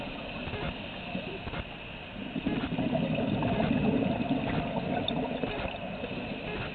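Steady, muffled underwater noise heard through a camera's waterproof housing, with a faint swell of bubbling between about two and a half and four and a half seconds in.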